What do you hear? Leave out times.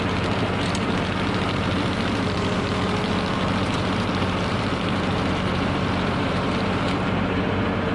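Tractor engine running steadily under load, driving a Mech Maxx TSG61 PTO stump grinder whose toothed wheel is cutting into a stump.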